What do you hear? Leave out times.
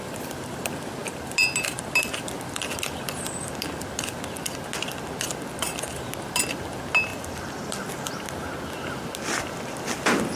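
Metal ladle stirring scrap bullets in a cast-iron melting pot: irregular sharp clinks and taps of metal on metal, some with a short ring, as the unmelted copper jackets are pushed around in the molten lead.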